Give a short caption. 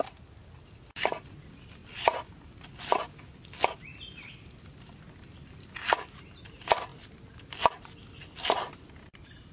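Knife chopping on a cutting board.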